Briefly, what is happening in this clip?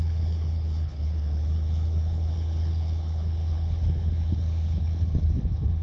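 Heavy earthmoving machinery's diesel engine running with a steady low drone.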